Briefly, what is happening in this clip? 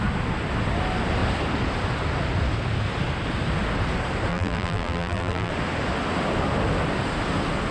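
Steady rush of water and heavy wind buffeting the microphone as a surf boat rides a wave, white water churning along its hull.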